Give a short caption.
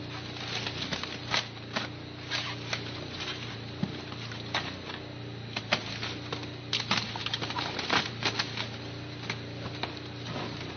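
Cardboard box and plastic wrapping being handled: irregular crinkling, rustling and crackling as a motorcycle fuel tank is lifted out of its box and its bubble wrap is pulled off. A steady low hum runs underneath.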